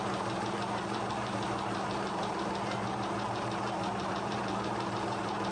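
A motor or small engine running steadily at an even pitch, with a fast, regular ticking on top.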